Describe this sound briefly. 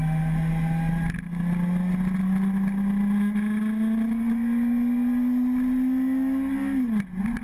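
Suzuki sport motorcycle's engine heard from onboard while riding uphill.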